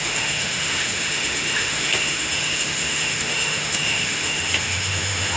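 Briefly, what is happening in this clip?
Crickets chirping steadily in a dense, even chorus, with occasional short sharp clicks.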